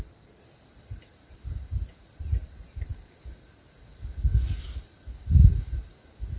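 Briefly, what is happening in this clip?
Crickets trilling steadily on one high pitch.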